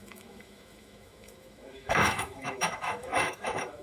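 Dishes and cutlery clattering in a kitchen: one sharp clink about two seconds in, followed by several lighter knocks.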